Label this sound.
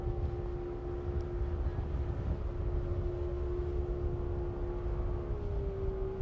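outboard motor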